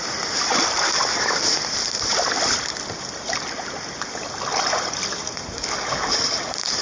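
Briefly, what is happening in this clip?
Kayak paddle strokes dipping and splashing in shallow creek water.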